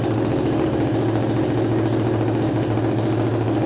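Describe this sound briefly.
Aprilia RSV Mille's V-twin running loud and steady.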